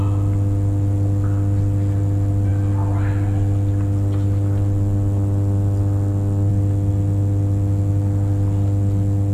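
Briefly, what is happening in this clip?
Steady electrical mains hum with a stack of evenly spaced overtones, the loudest sound throughout.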